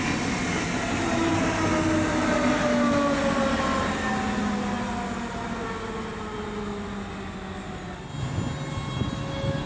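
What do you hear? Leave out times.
DB Class 425 electric multiple unit passing close by, its traction motors whining in several tones that fall slowly in pitch, loudest as the train goes past.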